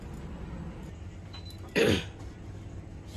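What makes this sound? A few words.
cough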